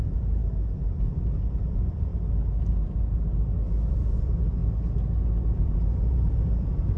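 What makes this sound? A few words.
car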